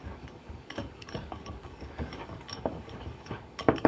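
Wire whisk tapping and clinking against a glass bowl while stirring powdered sugar and sweetened condensed milk into a thick icing. The taps come irregularly, with the loudest two close together near the end.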